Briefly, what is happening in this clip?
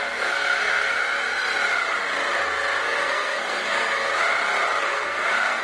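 Jigsaw cutting a curve through a thick plank of reclaimed timber, its motor whine wavering in pitch as the blade is steered along the line.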